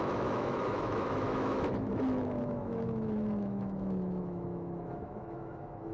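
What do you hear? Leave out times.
Ford Focus ST track car's engine, heard from inside the cabin while being driven hard. The revs climb in long pulls and fall away several times as it accelerates and slows for corners.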